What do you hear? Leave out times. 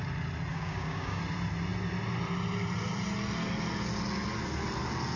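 A field of figure-8 stock cars racing together, their engines running hard, the pitch rising and falling as the cars speed up and slow down.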